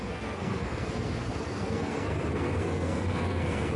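City street traffic with a bus's engine running as it drives along; the low engine hum grows louder about halfway through.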